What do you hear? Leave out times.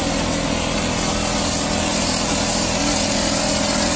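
Cork spray rig's compressor running steadily, with a constant hiss of air and cork material blown from the spray gun.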